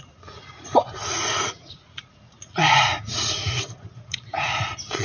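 Eating sounds from grilled chicken being torn and eaten by hand: scattered mouth clicks and several breathy sighs.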